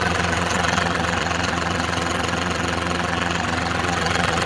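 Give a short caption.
John Deere 5075E tractor's diesel engine idling steadily.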